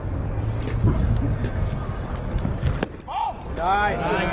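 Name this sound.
baseball catch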